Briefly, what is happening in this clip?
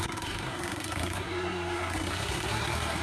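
Diesel engines of a Sonalika tractor and a JCB 3DX backhoe loader running with a steady drone. The sound shifts abruptly a few times.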